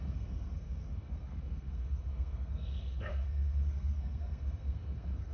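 Steady low rumble of the stationary diesel train idling, with a dog giving short barks at the start and about three seconds in.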